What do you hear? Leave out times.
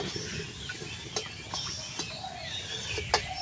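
Metal spatula scraping and knocking against a metal kadai at irregular moments while stirring a thick, crumbly semolina mixture.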